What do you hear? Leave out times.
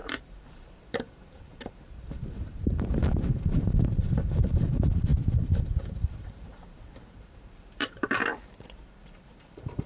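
Close-up handling sounds from taking apart an old drill's metal handle: scattered clicks, taps and short scrapes of metal and plastic parts and wires.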